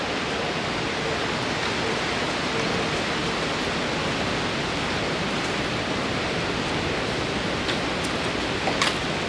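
Steady rustling hiss of wind moving through the leaves of the tree canopy, with a few faint clicks near the end.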